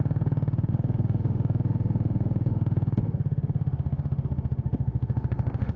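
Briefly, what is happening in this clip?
Royal Enfield Classic 350's single-cylinder engine running steadily as the motorcycle rides a dirt trail.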